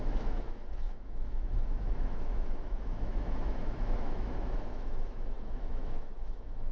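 Motorhome driving along at steady speed, heard from inside the cab: a continuous low engine and road rumble.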